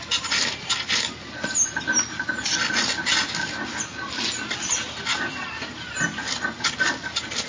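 Irregular scraping and clinking of metal kitchen tools during fish preparation, with short high chirps scattered through it.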